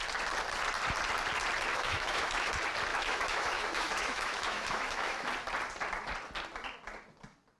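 Audience applauding after a talk, the clapping tapering off and dying away about seven seconds in.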